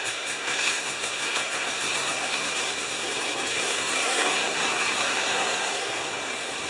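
Craftsman snowblower's small engine running steadily, its note changing slightly about three and a half seconds in.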